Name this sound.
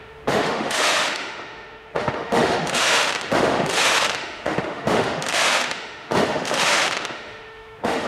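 firework barrage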